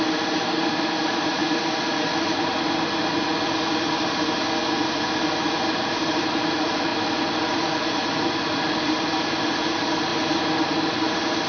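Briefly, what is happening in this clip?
Spray booth extractor fan running with a steady hum, while a gravity-feed airbrush sprays paint in short hissing bursts that stop and start many times.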